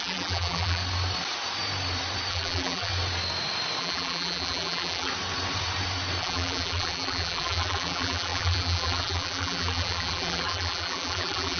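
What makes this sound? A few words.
power sander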